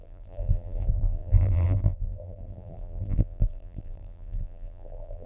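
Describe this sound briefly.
Underwater sound picked up by a submerged camera: a muffled steady hum with low water rumble and scattered thumps.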